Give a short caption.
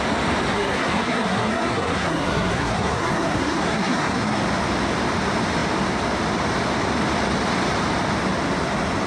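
Heavy tropical rainstorm: a steady roar of downpour and wind.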